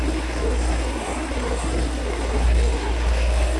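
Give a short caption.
Passenger train moving slowly through the station, a low rumble that slowly fades.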